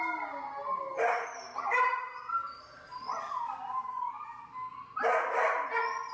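A dog vocalizing in a run of high, wavering howls and yips, about half a dozen calls, several sliding down in pitch and some starting with a sharp bark-like onset.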